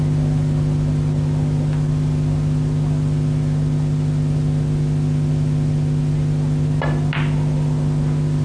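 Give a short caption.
A steady electrical hum from the old broadcast sound, with a few faint brief noises.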